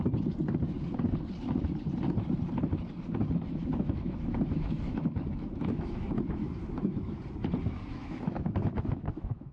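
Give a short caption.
Alpine slide sled running down its track: a steady rough rolling noise with rapid small knocks, mixed with wind on the microphone.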